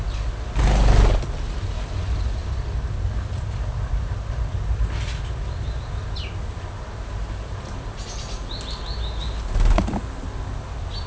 Sound effects > Animals
20250905 18h31 Gergueil - Birdfeeder A-B 1m DJI3
Subject : A A-B 1m wide recording of a bird-feeder in Gergueil. Mics were both about 1m away from feeder but up a tree where the birds hang out. Date YMD : 2025 September 05 around 18h31 Location : Gergueil 21410 Cote d'or France Hardware : DJI mic 3 A-B configuration, internal recording original. Weather : Little wind, some clouds nice temp but on the cold side. Processing : Synced trimmed and normalised in Audacity.
21410, DJI, France, Dji-mic3, bird, flaps, A-B, MIC-3